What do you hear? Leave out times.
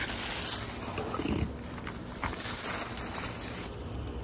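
Hand-cranked rotary drum grater shredding a block of cheese.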